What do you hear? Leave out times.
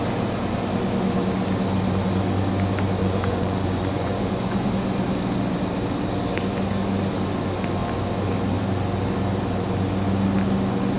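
Steady low hum of powered-up industrial machinery.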